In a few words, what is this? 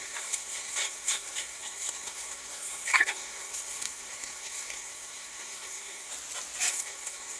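dog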